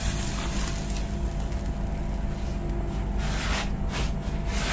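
Water poured from a plastic bottle into a steel pot of curry, tailing off about a second in. A faint steady hum follows, with a few short bursts of hiss near the end.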